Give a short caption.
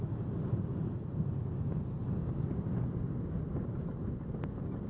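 Floatplane's engine and propeller running steadily through the descent to the lake.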